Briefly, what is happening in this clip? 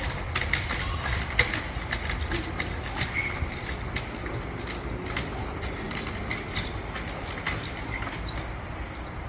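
Outdoor ambience: a steady low rumble with many scattered light clicks.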